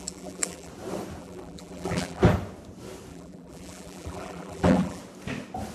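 Small plastic and metal Beyblade parts clicking and knocking as they are worked by hand, with heavier knocks about two and a half seconds in and again about four and a half seconds in, as a metal face bolt is pushed at and will not go in.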